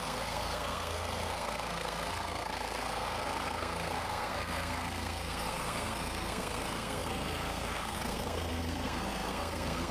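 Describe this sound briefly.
Sheriff's helicopter running close by: loud, steady rotor and turbine engine noise with a low, uneven throb.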